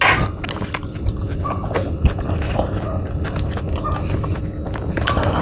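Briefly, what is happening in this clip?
Close-miked eating: a person chewing mouthfuls of rumali roti and shahi paneer, with wet mouth clicks, lip smacks and crisp crunches coming irregularly.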